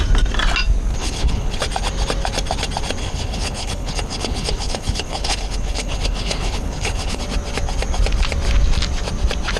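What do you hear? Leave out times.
Hatchet blade shaving thin curls off a softwood kindling stick: repeated short scraping strokes of steel across wood.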